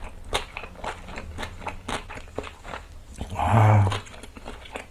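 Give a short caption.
A person chewing a mouthful of boiled pork with salted napa cabbage and kimchi.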